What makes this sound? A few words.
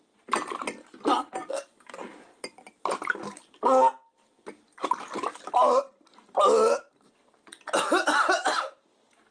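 cough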